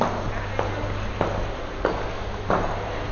Cuenca, Cuenca, España - #SoundwalkingCuenca 2015-11-20 Soundwalk through the Fine Arts Faculty, Cuenca, Spain
A soundwalk through the Fine Arts Faculty building, Cuenca, Spain.
Luhd binaural microphones -> Sony PCM-D100